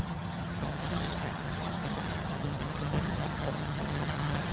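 Outboard motor of an inflatable boat running steadily at low speed, with water rushing along the hull and wind on the microphone.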